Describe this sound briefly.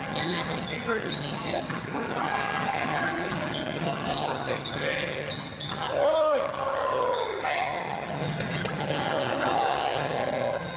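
Basketball dribbled on a gym's hardwood floor during a game, with players' and spectators' voices echoing through the hall.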